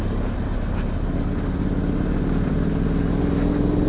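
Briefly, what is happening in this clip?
Benelli TRK 502X's parallel-twin engine running as the motorcycle is ridden, over a steady low rumble.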